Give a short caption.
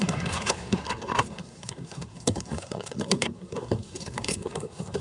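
Car seatbelt retractor assembly being handled and fitted into the door pillar.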